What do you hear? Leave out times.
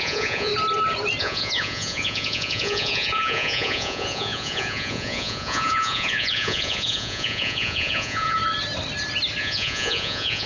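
Several birds chirping and trilling throughout.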